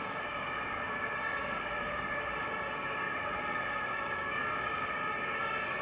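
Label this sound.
train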